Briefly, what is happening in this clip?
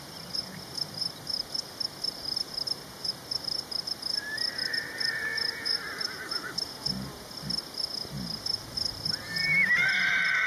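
Outdoor natural ambience: a steady, rapid, high-pitched chirping runs throughout. Over it come a few louder animal calls.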